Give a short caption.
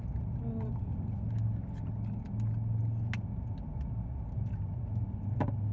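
Car engine idling, a steady low hum heard from inside the cabin.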